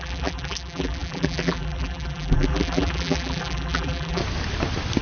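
Steady rain falling on a surface: a soft even hiss with many scattered drops ticking through it.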